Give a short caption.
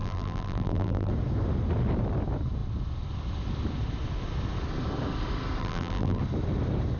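Honda Twister 250 single-cylinder motorcycle being ridden, its engine running steadily under heavy wind buffeting on the microphone.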